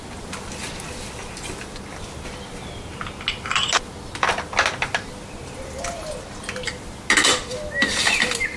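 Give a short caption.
Blender grinding chopped raw green mango, mint, coriander and green chilies into a smooth chutney.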